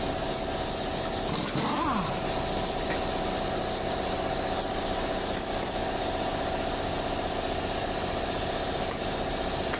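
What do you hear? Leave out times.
Pneumatic impact wrench hammering rapidly as it drives the screw of a bead breaker against a tractor tyre bead that is very hard to break.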